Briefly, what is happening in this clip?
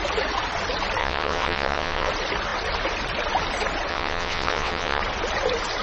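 A steady rush of flowing, trickling water, even in level with no breaks or changes.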